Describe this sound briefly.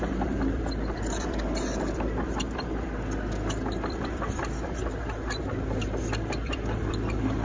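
Bulldozer's diesel engine running steadily, with a constant patter of small clicks and rattles over it.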